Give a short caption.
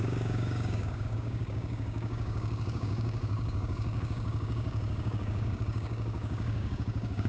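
Honda 400 sport quad's single-cylinder four-stroke engine running at a steady trail pace.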